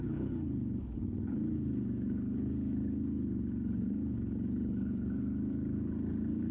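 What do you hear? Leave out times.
ATV engine running under way, its revs falling and picking back up several times as the throttle changes.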